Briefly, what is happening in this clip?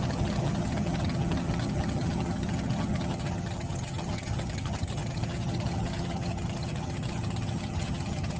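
Street drag cars' engines.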